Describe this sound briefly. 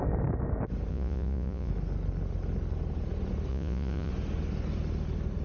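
Yamaha XMAX 300 scooter's single-cylinder engine running steadily under way, heard as a continuous low rumble mixed with wind noise on the microphone.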